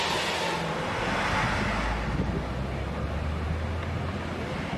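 A bus engine's low rumble builds about half a second in, under a steady hiss of wind on the microphone.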